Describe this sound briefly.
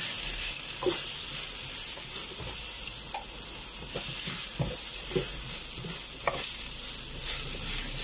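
Chopped peppers and carrots sizzling in a hot pan as they are stirred.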